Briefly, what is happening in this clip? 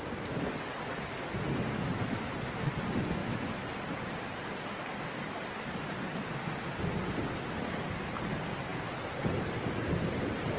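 Heavy rain pouring steadily.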